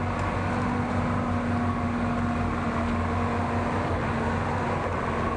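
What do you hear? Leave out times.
GAZ-66 off-road truck's engine working under load, crawling through mud and undergrowth.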